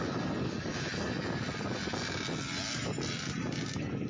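Motocross dirt bike engines running, a loud continuous vehicle noise.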